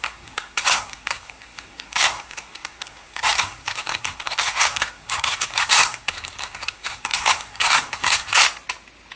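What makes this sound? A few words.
puzzle cube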